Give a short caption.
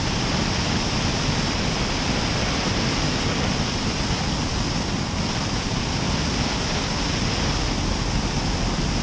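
Steady, loud rush of airflow over an action camera mounted outside a Cessna 172 Skyhawk in flight, with no clear engine note standing out of it.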